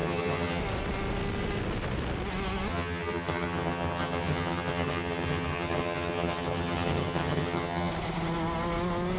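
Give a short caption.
Vortex ROK Shifter 125cc two-stroke kart engine running hard on track, its pitch rising and falling through the corners.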